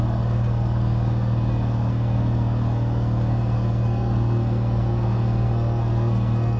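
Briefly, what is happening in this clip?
Heavy tow truck's diesel engine running steadily to power its winch, a loud constant drone.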